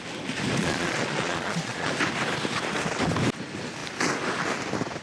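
Wind buffeting the microphone: a loud, rough, uneven rushing noise.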